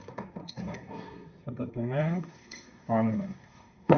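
Steel parts of a Kalashnikov-pattern rifle's bolt carrier group clicking and clinking as they are handled and taken apart by hand, with the bolt coming out of the carrier. There is a quick run of small metallic clicks in the first two seconds, then a few scattered clicks.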